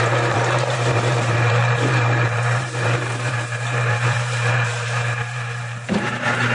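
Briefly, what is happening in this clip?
Electric meat grinder running with a steady motor hum while raw chicken heads and necks are fed in and ground, the grinding noise rising and falling irregularly over the hum.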